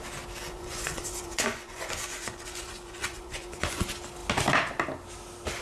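Light handling sounds: a paper booklet being moved and a few clicks and knocks as a pocket knife is lifted out of its moulded tray, the loudest knock a little before the end. A faint steady hum runs underneath.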